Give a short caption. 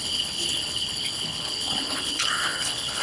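Steady high chirring of crickets, with eating sounds from mutton being chewed off the bone by hand: mouth sounds and a few sharp clicks.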